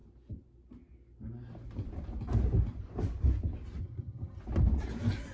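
Rustling and thumping as a giant plush teddy bear is shoved and pressed against a leather sectional sofa, with a few knocks and one loud thump about four and a half seconds in. The sound cuts off suddenly near the end.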